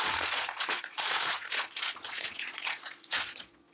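Clear plastic packaging bag crinkling as it is handled, an irregular crackle that dies down near the end.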